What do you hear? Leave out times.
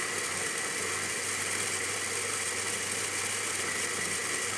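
Blendtec high-power blender motor running at speed, blending a load of cucumbers, collard leaves and water.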